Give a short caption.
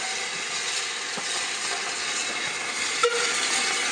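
Metropolitan Railway No. 1 steam tank locomotive and its coaches approaching, with steam hissing and wheels running on the rails, growing steadily louder as the train nears.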